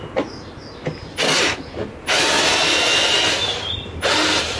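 Bosch Go Gen 3 3.6 V cordless screwdriver running at its maximum torque setting, backing a bolt out. A brief loud burst comes about one and a half seconds in, then a steady run of about a second and a half with a faint whine, and a shorter, quieter run near the end.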